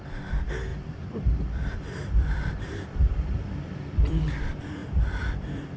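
Frightened, ragged breathing with sharp gasping breaths, about one every half second, over low thuds.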